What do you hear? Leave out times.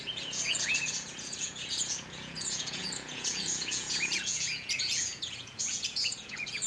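A flock of budgerigars chirping without pause, many short high calls overlapping.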